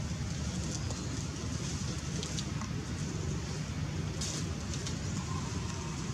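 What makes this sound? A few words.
outdoor ambience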